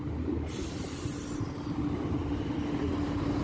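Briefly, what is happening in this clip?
Iarnród Éireann diesel commuter train running into the station along the platform, its engines giving a steady low drone and hum.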